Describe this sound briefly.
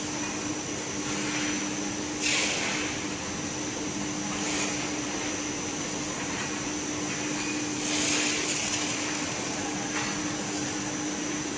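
EPE foam laminating machine running, a steady machine drone with a constant low hum and a high whine.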